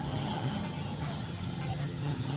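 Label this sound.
vehicle engine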